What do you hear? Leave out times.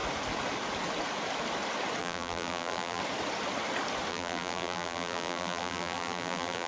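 Shallow, rocky river flowing steadily over cobbles and small stones, a continuous rushing and burbling of riffles.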